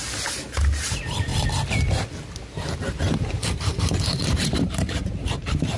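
A fish being rubbed with salt against the side of a steel basin, then a large knife chopping and sawing through the fish on a wooden chopping block, with repeated sharp knocks of the blade on the wood.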